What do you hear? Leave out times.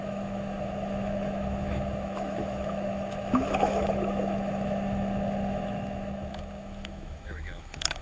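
Low, steady hum of a boat engine idling.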